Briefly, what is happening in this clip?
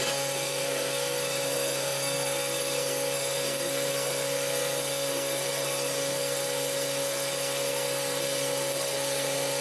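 Homemade battery-electric garden tractor working over a dirt mound: a wavering electric drive whine under rattling and scraping noise, with a few knocks.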